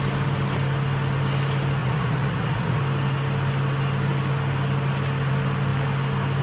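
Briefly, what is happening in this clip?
Steady low hum with an even hiss underneath: background room noise with no other events.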